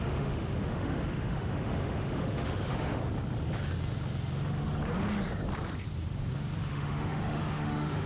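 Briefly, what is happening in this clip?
Jet ski running steadily at speed: a constant engine drone over the rush of water and spray against the hull.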